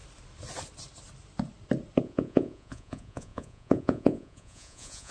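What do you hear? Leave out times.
Cotton-gloved hands handling and rubbing a sneaker's denim upper and rubber sole close to the microphone.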